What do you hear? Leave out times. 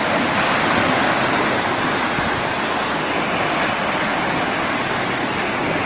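Small sea waves breaking and washing up a sandy beach.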